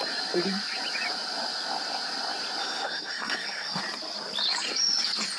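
A steady, high-pitched drone of insects, with a single click about halfway through. A few short, high bird calls come near the end.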